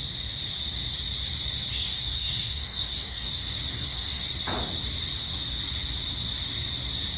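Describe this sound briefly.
Steady chorus of evening insects: a continuous high-pitched shrill trill that never breaks, with a fainter, even higher layer above it. A faint low hum lies underneath.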